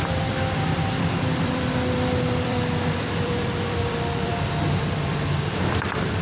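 LiAZ-5292 city bus heard from inside the passenger cabin while driving: a steady low rumble of engine and road noise with a faint whine that slowly falls in pitch. A short click or rattle comes about five and a half seconds in.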